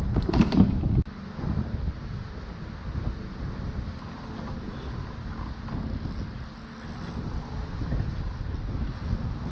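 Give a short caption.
Wind rumbling on the microphone over choppy water slapping around a kayak, with an occasional light knock on the hull.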